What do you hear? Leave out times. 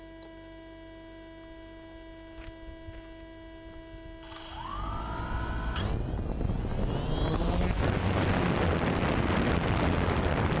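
DJI Phantom 2 quadcopter's four motors and propellers heard from its onboard camera: a steady whine at low speed.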